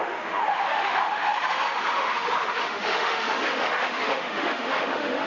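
Swing-wing military jet flying a display pass, its engines a steady loud roar with a whine that slowly drops in pitch.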